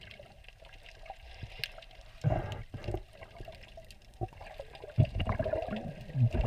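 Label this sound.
water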